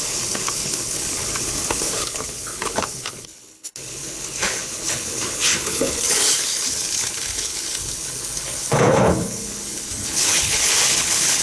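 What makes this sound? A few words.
frying pan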